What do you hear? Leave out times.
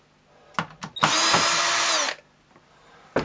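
Cordless drill-driver unscrewing a subwoofer woofer's mounting screws.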